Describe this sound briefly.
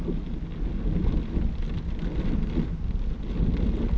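Heavy downpour drumming on a car's roof and windscreen, heard from inside the cabin as a dense, steady low rumble.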